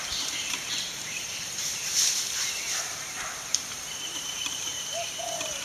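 Rural outdoor ambience: a steady high hiss with a few short bird calls, the clearest about two-thirds of the way through, and scattered faint clicks and rustles.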